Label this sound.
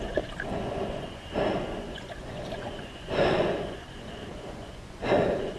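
breathing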